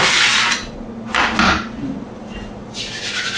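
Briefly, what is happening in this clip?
Fresh egg pasta dough kneaded by hand on a stainless steel worktop: irregular thumps, slaps and rubbing.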